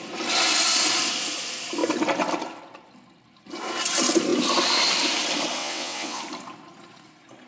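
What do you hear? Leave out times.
Commercial toilet with a flushometer valve flushing.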